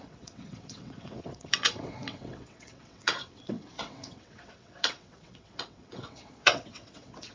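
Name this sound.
clicks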